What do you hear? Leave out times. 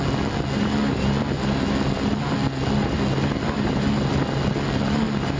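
Helimax Form 500 quadcopter's electric motors and propellers running steadily in flight, heard from a camera on the airframe.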